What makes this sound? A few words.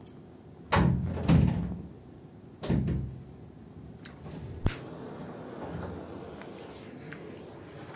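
blowtorch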